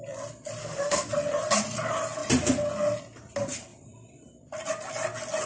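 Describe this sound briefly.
A metal spoon stirring thick sago-and-milk pudding mixture in a saucepan, mixing in green food colouring: a run of irregular scrapes and knocks of the spoon against the pan.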